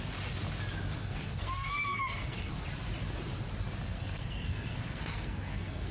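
A long-tailed macaque gives a single short, high coo that rises and falls about one and a half seconds in, with a fainter brief call just before it, over a steady low background rumble.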